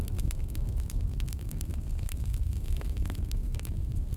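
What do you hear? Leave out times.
Wood bonfire burning.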